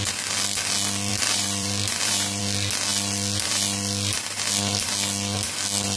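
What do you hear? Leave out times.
Jacob's ladder arc from a 10 kV neon sign transformer, buzzing and hissing steadily.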